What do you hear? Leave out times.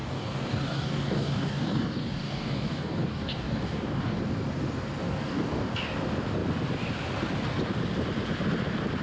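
Steady road noise from a moving car in traffic: tyre and wind noise with the hum of surrounding vehicles.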